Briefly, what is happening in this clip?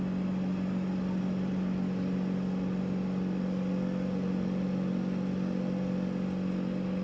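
Cotton candy machine's motor spinning the heated head, a steady hum.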